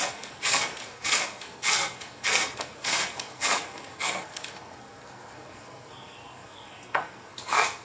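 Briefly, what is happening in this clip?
Turning chisel cutting a wooden blank on a cord-driven reciprocating lathe, the blank spinning back and forth.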